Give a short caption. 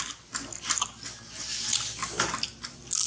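Baby monkey chewing and smacking its lips as it eats, a quiet run of short wet clicks close to the microphone.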